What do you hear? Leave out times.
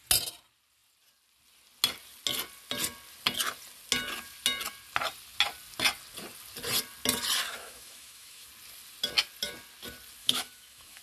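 Fresh-cut corn kernels frying in a pan with a steady sizzle, while a spatula stirs them, scraping and knocking against the pan in irregular clicks.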